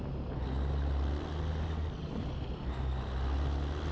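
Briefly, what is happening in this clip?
Diesel engine of a 1984 Peterbilt 362 cabover semi pulling a loaded trailer, heard from the trailer with tyre and wind noise.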